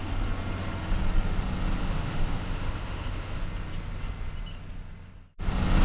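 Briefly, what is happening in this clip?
A motor vehicle engine running with a steady low hum.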